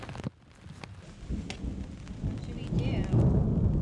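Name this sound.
thunder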